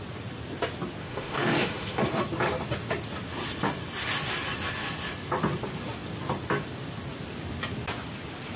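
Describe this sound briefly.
A copper popcorn pot being handled on a small burner. There are scattered faint clicks and light knocks of the pot and its lid.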